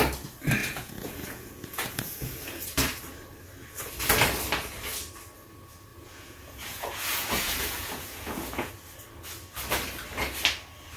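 Scattered light knocks, clicks and rustling as a child rummages in a tiled shower stall, pushing the shower curtain aside.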